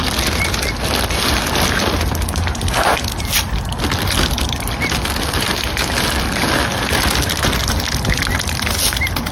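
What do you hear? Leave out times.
Mute swan cygnets giving runs of short, high peeping calls while the family dabbles in shallow water at the shore.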